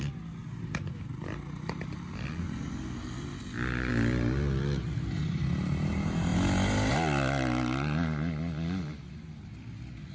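Honda motocross bike engine revving up and down as it is ridden on a dirt track, the pitch climbing and falling in two loud passes. It drops off near the end.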